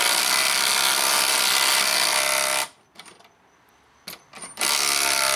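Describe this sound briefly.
A hammer tapping steel coach screws into timber.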